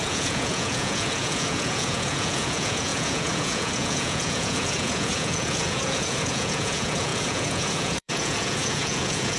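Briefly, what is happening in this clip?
Denyo D-type engine welder's two-cylinder diesel engine running steadily.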